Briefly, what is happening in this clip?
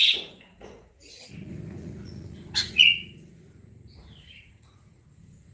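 Sooty-headed bulbul (kutilang) calling.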